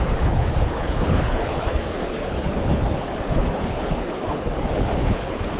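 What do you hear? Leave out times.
Ocean surf washing onto the beach in a continuous hiss, with gusts of wind rumbling on the microphone.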